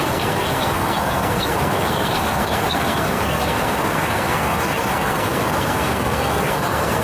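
Small birds chirping rapidly and repeatedly over a steady low rumble of the receding freight train and cars crossing the tracks.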